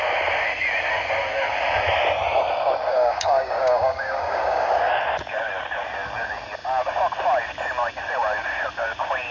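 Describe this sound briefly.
Amateur radio operators' voices relayed through the AO-91 satellite's FM downlink and heard from a Yaesu FT-470 handheld's speaker: thin, hissy radio speech from a busy pass.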